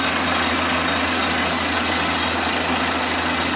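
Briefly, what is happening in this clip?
Borewell drilling rig's heavy engine running steadily and loudly, with a regular low pulse under the drone.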